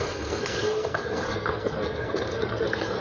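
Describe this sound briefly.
PCC streetcar rolling past close by: a steady rumble of wheels on the rails with a humming tone and scattered clicks.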